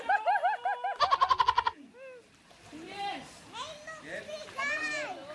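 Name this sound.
splash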